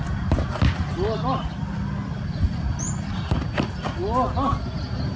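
Two football shots in a goalkeeper shot-stopping drill. Each shot is a sharp kick thud followed about a third of a second later by a second thud as the ball reaches the goalkeeper. The first shot comes about half a second in and the second about three and a half seconds in.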